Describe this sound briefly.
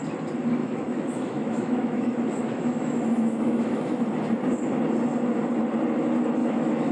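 Cabin running noise of a Seoul Subway Line 2 Hyundai Rotem electric train at speed.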